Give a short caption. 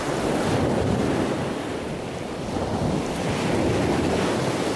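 Ocean surf.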